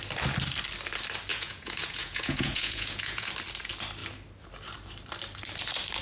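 Foil wrapper of a veganpower protein bar crinkling and rustling as it is torn open and peeled back by hand, with a brief lull about four seconds in.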